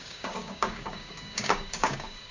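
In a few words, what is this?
filament spool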